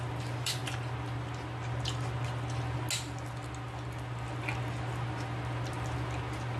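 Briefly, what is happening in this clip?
Close-up mouth sounds of someone chewing and sucking on boiled okra: wet squishy smacks and scattered sharp clicks over a steady low hum.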